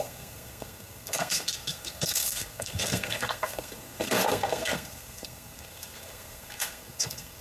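Small metal hardware and hand tools being handled on a workbench: scattered light clicks and clinks, with one sharper knock about four seconds in.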